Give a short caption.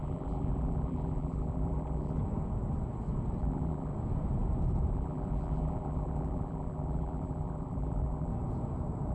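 Steady low road and engine rumble inside a car cruising at highway speed, heard from the windshield.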